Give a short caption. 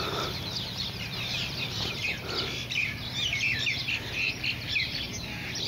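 Small birds chirping.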